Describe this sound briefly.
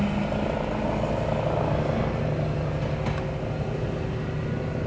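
Keifuku Randen Mobo 21-type tramcar pulling away at low speed: a steady electric motor hum with a few low held tones, slowly fading as it goes.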